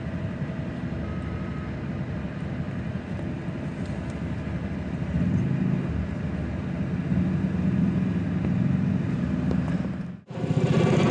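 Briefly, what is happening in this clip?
Steady idling of motorcycle and car engines queued in traffic, heard from inside a car.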